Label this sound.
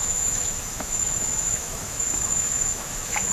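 insects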